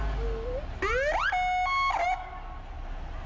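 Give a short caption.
Parade vehicles going by.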